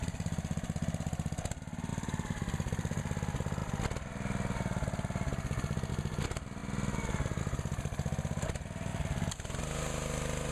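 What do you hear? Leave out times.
Honda-engined Ryobi 3,100 PSI gas pressure washer running at an uneven idle.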